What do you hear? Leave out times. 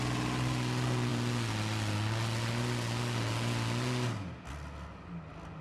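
Modified pulling tractor's engine at full throttle dragging a weight-transfer sled.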